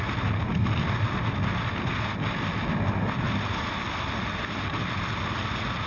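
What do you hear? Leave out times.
Loud, steady wind rush of skydiving freefall buffeting a helmet-mounted camera's microphone.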